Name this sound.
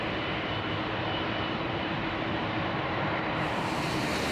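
turboprop aircraft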